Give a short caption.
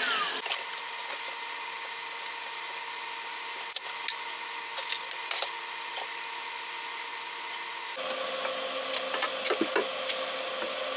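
Festool TS 75 plunge track saw cutting across a black walnut slab.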